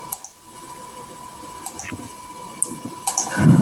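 A few faint computer-mouse clicks heard over near silence on a video-call line, with a faint steady tone underneath and a short, somewhat louder noise just before the end.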